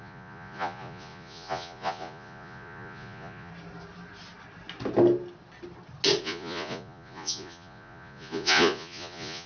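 Kitchen handling noise: jars and metal-lidded canisters picked up and set down on the counter, a string of separate knocks and clinks. The loudest come about six and eight and a half seconds in.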